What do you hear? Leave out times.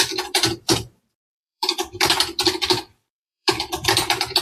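Typing on a computer keyboard.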